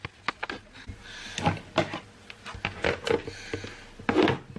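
Clear plastic Tupperware storage box handled on a wooden cutting board: raw meat pieces put in and a plastic lid fitted on. A string of clicks, knocks and plastic rustles, loudest about four and a half seconds in.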